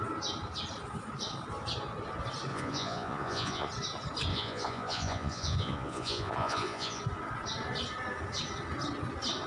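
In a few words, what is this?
bird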